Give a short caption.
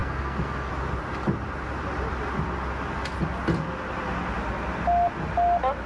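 A utility truck's engine runs steadily under the lineman as he works the hot stick.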